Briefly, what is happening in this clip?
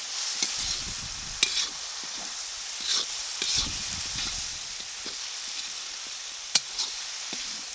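Chicken pieces sizzling steadily as they are dry-fried (bhuna) in a large kadai, with a perforated metal spatula scraping and clacking against the pan as they are stirred.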